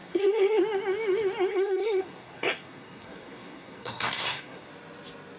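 A woman humming a wavering, vibrato 'mmm' note for about two seconds while eating, savouring the food. About two seconds later comes a brief scrape.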